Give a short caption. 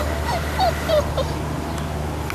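Birds chirping and singing.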